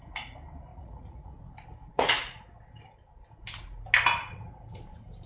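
Hands handling a small plastic pack over bagged building bricks: light plastic clicks and ticks, with two louder brief crinkling rustles of plastic about one and a half and three and a half seconds in.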